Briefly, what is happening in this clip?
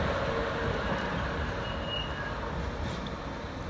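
A Crotram TMK 2200 low-floor tram passing along street track: a rumble of wheels on rails and running gear that grows louder, peaks as it goes by and fades, with a few brief high squeaks.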